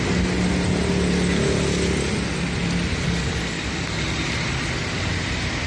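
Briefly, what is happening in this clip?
Steady street traffic noise, a low rumble and hiss.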